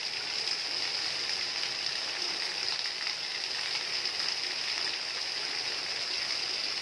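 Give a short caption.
Rain falling steadily: an even, unbroken hiss of water.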